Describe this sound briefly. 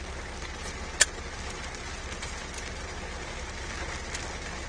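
Steady low rumble and hiss of a car interior.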